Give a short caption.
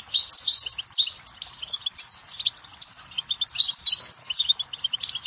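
European goldfinch singing: a continuous run of fast, twittering phrases with short pauses between them. The steady rush of a stream runs faintly underneath.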